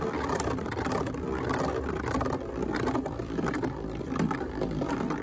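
Two metal Beyblades, Gravity Destroyer and Galaxy Pegasis, spinning on a plastic stadium floor: a steady rattling whir with scattered short clicks.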